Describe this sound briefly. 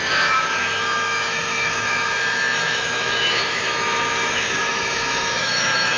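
TACKLIFE MTS01A 10-inch, 15-amp jobsite table saw running and ripping a length of wooden trim. Its motor gives a steady whine under the noise of the blade cutting through the wood.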